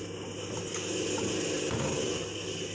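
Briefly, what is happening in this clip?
A steady low hum, with two short knocks.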